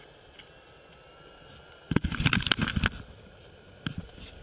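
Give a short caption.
Dual-motor electric longboard riding on asphalt, heard from deck level.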